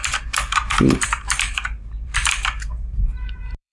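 Computer keyboard typing: a quick run of keystrokes that thins out after about three seconds, then the sound cuts off abruptly near the end.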